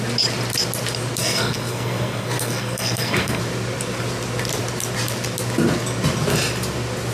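Irregular small plastic clicks and ticks as the jointed arms of a transformable fidget-spinner toy are bent and twisted by hand, with one duller knock about five and a half seconds in, over a steady low hum.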